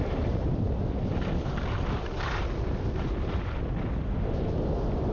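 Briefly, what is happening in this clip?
Wind buffeting the action camera's microphone as a skier runs downhill at about 35 km/h, a steady heavy rumble, with the intermittent hiss and scrape of skis carving across packed snow.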